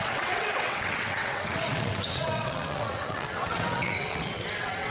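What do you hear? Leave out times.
Crowd chatter and calls echoing around a gymnasium during a basketball game, with a basketball bouncing on the hardwood floor at times.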